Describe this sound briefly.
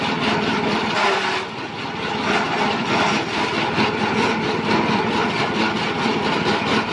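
Small engine driving a belt-driven blade-type forage chopper while leafy green branches are fed in and cut up, a loud steady mix of engine noise and chopping. The level dips briefly a few times.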